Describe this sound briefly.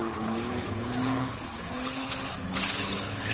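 Turbocharged SR20DET four-cylinder in a Mk2 Ford Escort, revving up and down repeatedly as the car drifts.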